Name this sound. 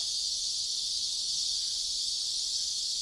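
cicada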